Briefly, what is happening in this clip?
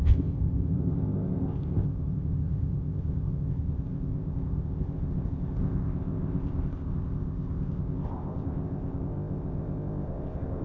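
Fiat Abarth 500 Esseesse's 1.4-litre turbocharged four-cylinder engine running under load as the car is driven, heard inside the cabin.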